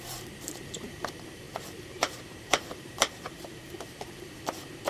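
Kitchen knife slicing cucumbers into long spears on a plastic cutting board: a series of sharp taps of the blade striking the board, several about half a second apart, the loudest around the middle.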